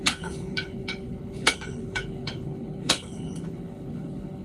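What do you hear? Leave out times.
Hand hammer and sledgehammer forging red-hot iron on an anvil.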